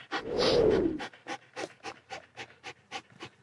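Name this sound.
dog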